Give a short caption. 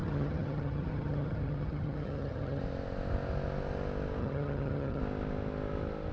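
Motor scooter engine running through a newly fitted aftermarket racing silencer while riding.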